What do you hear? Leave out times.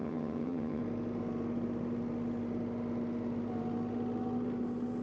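Compact diesel tractor engine (John Deere 3046R) running steadily at constant throttle while pushing snow with the loader bucket, a continuous drone at one unchanging pitch.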